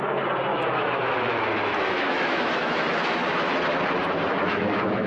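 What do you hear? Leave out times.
Jet noise from an F/A-18 Hornet's twin engines as it climbs away overhead after take-off.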